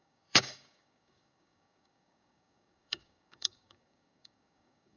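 A single sharp air rifle shot that dispatches a rat, then about two and a half seconds later a quick run of about five clicks as the rifle's action is cycled to load the next pellet.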